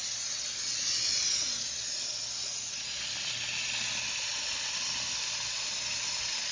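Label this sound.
garden hose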